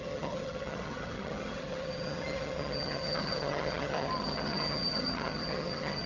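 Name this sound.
diesel engine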